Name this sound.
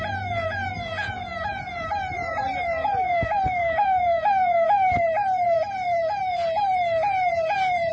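siren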